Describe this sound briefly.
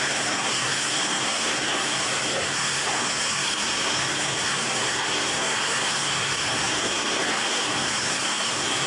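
Steady, loud rushing hiss of the cargo hold of a military transport aircraft.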